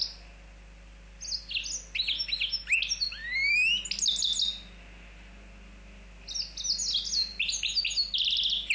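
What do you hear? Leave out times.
Mozambique serin × canary hybrid (a mule) singing.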